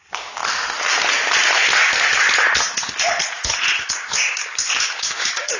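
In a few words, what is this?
audience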